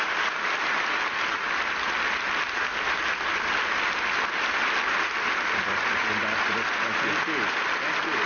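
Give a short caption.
A large congregation applauding in a long, steady ovation.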